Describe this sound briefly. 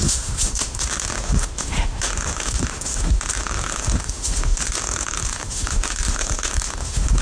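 Handling noise of a phone voice recorder being carried: continuous rustling and crackling with many small clicks over a low rumble, its loudness jumping about.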